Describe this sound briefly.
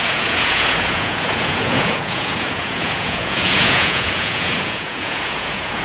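Rough, stormy sea: waves surging and crashing in a continuous rushing noise that swells and falls back several times.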